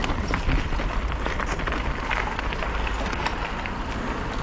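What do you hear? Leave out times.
Mountain bike descending a rough, rocky trail: tyres rolling over rock and the bike's chain and frame rattling, with frequent clicks and knocks over a steady low rumble.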